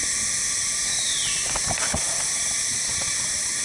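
Steady high-pitched drone of forest insects, with a short falling whistle about one and a half seconds in and a few faint clicks around two seconds.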